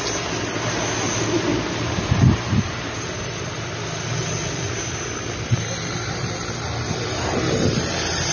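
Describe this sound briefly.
Large multirotor agricultural seeding drone, its rotors humming steadily with a broad rushing noise over the hum as it flies.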